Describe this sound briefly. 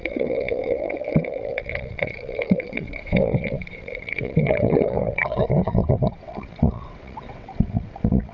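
Water sloshing and gurgling around a diver, heard through the water, with many scattered sharp clicks and crackles.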